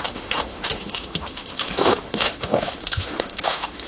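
Eating by hand: chewing and wet mouth smacks, with fingers mixing rice and chicken curry on steel plates, heard as a string of short, irregular clicks; louder smacks come about two seconds in and again near the end.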